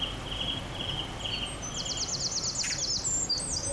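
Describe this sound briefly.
Songbirds singing.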